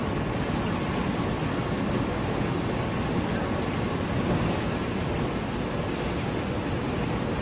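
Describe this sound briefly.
Intercity coach on the road: steady engine and tyre noise.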